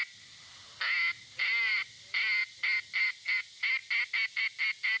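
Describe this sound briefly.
Custom-made duck call blown in long runs of short quacking notes.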